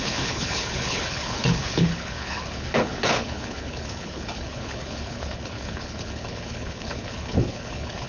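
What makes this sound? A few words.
wok frying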